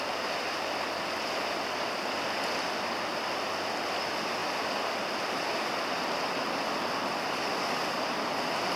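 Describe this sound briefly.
Steady rush of a river's current flowing over a shallow, rippled stretch, an even unbroken water noise.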